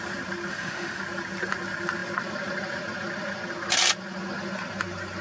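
Camera clicks: a few light, sharp clicks and one short, louder click-burst about three and a half seconds in, over a faint steady hum.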